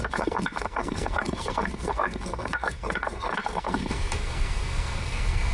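Stone roller rubbed back and forth on a flat grinding stone, grinding red chillies to paste: coarse rasping strokes at about three a second. About three and a half seconds in it cuts off abruptly, leaving a steady low rumble.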